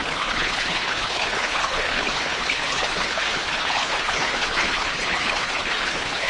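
Steady rushing of fast-flowing river water.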